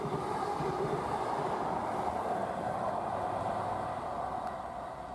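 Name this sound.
train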